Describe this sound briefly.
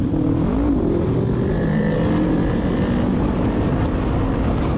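Quad bike (ATV) engine running as it is ridden, its pitch rising and falling with the throttle, with wind buffeting the microphone.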